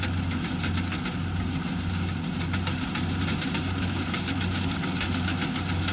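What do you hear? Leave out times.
Kubota tracked rice combine harvester's diesel engine running steadily as the machine cuts rice, growing somewhat louder as it comes closer.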